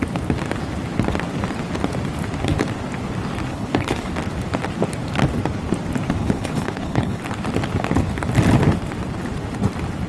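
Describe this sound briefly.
Light rain falling steadily.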